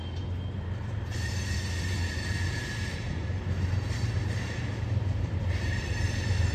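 Freight train of covered hopper grain cars rolling past, a steady low rumble with thin, high wheel squeal over it.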